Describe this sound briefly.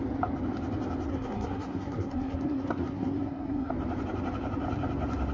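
Colouring pen scratching on paper in quick back-and-forth strokes, over a steady low room hum.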